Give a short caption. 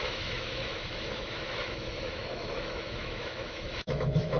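Oxy-acetylene welding torch flame hissing steadily as it is played on a steel forklift engine cover and filler rod is fed into the weld.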